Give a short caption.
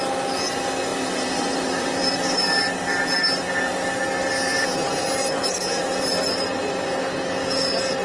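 CNC router spindle running with its bit cutting into the material: a steady machine whine of several held tones, some coming and going, over the rasp of the cut.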